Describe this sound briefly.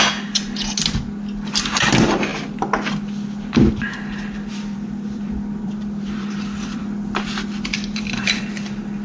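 Scattered clicks and knocks of a metal drive bracket and a plastic external hard-drive enclosure being handled and fitted together on a wooden desk.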